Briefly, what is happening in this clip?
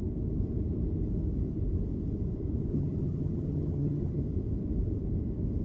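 Cabin noise of a Boeing 737-800 climbing after takeoff, heard inside near the wing: a steady low roar of its CFM56 turbofan engines and the airflow, with a faint steady high whine above it.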